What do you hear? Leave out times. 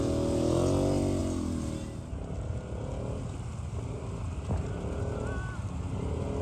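Snorkeled ATV engine revving up and down as it pushes through deep muddy water.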